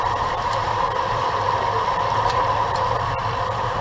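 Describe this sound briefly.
Wind and road noise on a camera mounted on a racing bicycle riding in a pack.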